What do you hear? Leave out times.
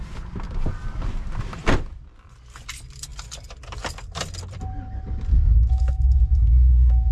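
Pickup truck's engine starting and idling, heard from inside the cab, with a warning chime beeping on and off. Before it come a sharp bang and small clicks of keys and the seatbelt being buckled.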